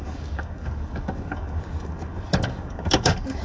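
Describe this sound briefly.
Scattered small clicks and knocks as an LED fog light bulb is handled and pushed into its socket, over a steady low hum.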